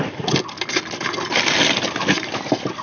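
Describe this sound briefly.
Hands sloshing and splashing in shallow muddy stream water and shifting stones and dead leaves, with irregular clicks and knocks of rock on rock.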